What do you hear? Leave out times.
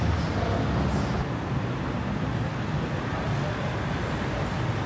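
Busy city road traffic: a steady wash of car engines and tyre noise from many passing vehicles.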